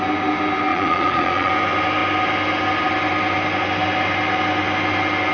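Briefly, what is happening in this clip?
SAJO milling machine running: a steady mechanical hum from its motor and gear drive.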